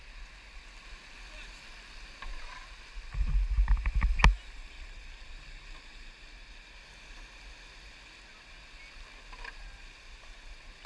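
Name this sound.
river rapids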